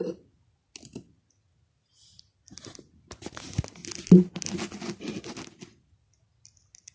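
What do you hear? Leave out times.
Cork bark and terrarium fittings being handled: scattered knocks, scrapes and crunchy rustling in short bursts.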